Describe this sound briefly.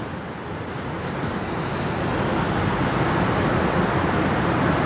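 Diesel freight locomotive and tank cars moving slowly.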